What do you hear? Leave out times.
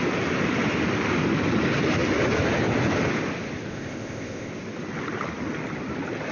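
Ocean surf breaking on a beach.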